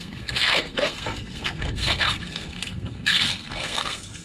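A small hand digging tool scraping and scooping through wet gravel, mud and mussel and barnacle shells, in about four separate strokes.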